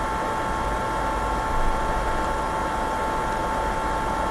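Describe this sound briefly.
Steady background hum and hiss of the recording.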